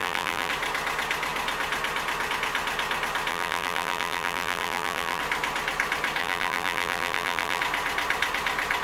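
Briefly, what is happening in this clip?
Three-cylinder Yanmar marine diesel running steadily with an even, rapid beat.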